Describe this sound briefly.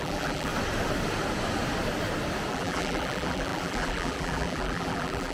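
Steady rushing of Gulf of Mexico surf breaking along the beach, mixed with wind rumbling on the microphone.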